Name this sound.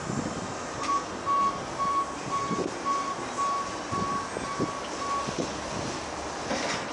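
reversing alarm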